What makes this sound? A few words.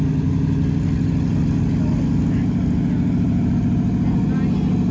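truck engine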